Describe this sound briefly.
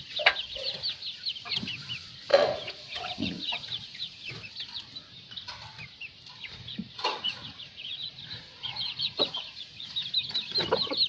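Chicks peeping in many quick high chirps, with adult hens clucking now and then.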